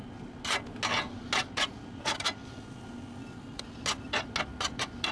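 Metal spatula scraping and tapping on a hot flat skillet as shredded beef and eggs are turned and spread. The strokes come irregularly, pause briefly about two and a half seconds in, then come quicker near the end.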